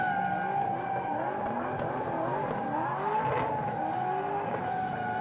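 Drift cars sliding sideways in tandem: tyres squealing in a steady high screech while the engines rev up and down over and over.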